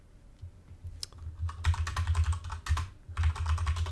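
Typing on a computer keyboard: a single keystroke, then two quick runs of keystrokes, the second near the end, as a search term is entered.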